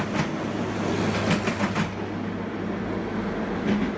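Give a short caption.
Railway work train of track-renewal machines and hopper wagons rolling slowly by: wheels clacking and wagons clanking over a steady low engine hum.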